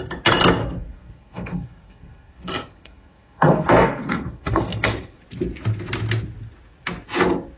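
Steel cutter holder being handled on a Multifix quick-change tool post: a series of separate clunks and scrapes of metal on metal, the loudest about three and a half seconds in.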